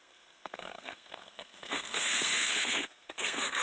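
A cardboard shoebox being opened: a few light handling taps, then about a second of cardboard sliding against cardboard as the lid comes off, then more faint handling.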